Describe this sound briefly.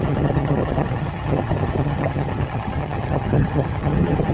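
MTZ-82 tractor's four-cylinder diesel engine running at low revs as the tractor drives slowly, with irregular clanks and knocks from the freshly assembled disc harrow mounted on its rear hitch.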